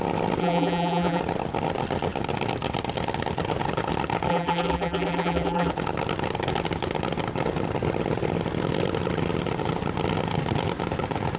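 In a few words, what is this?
funny car engine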